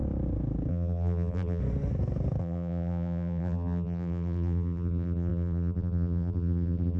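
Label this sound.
off-road vehicle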